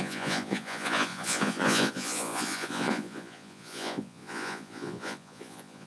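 Handling noise as the recording camera is shifted and set in place on a desk: irregular scraping and rustling against paper and the desktop, with a few light knocks. The noise grows fainter near the end.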